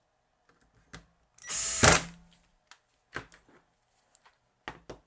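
Cordless drill/driver spinning briefly, about half a second, while driving a screw into the meter's plastic rear case about one and a half seconds in. It is followed by a few short clicks and knocks of the meter being handled and its rotary selector switch being turned.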